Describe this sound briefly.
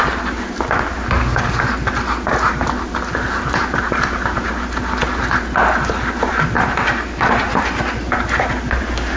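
Pastry brush dabbing and sweeping grease around the cups of a silicone egg bite mold: soft, irregular light taps and brushing scrapes.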